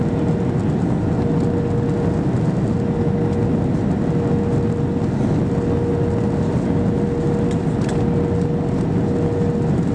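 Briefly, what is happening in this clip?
Steady low rush of engine and airflow noise inside the cabin of an Airbus A321-212 with CFM56 engines in flight, with one steady humming tone held over it.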